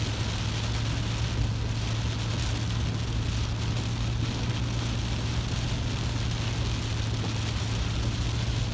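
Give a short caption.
Heavy rain beating on a vehicle's windshield and roof, heard from inside the cab over engine and road noise.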